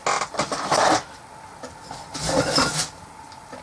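Rummaging and handling household items, likely soup containers: a few short rattles, a sharp knock about a second in, then a longer rustling scrape near three seconds.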